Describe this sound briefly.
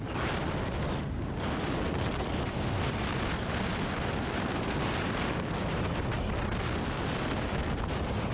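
Heavy wind buffeting the microphone while travelling at road speed, with a steady vehicle rumble underneath.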